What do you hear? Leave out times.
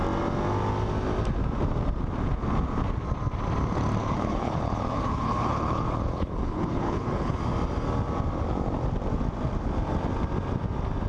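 Motorcycle engine rising and falling in pitch as the rider accelerates and eases off through the bends, under heavy wind noise on the microphone.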